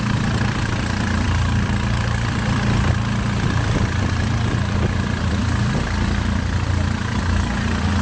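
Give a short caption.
An engine running steadily at an even speed, with no revving or change in pace.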